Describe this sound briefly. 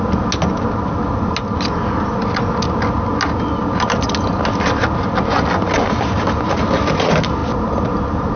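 Icicles snapping and clinking as a boot kicks them off the edge of a vehicle's wheel well, many small sharp cracks at irregular times, over a steady background hum.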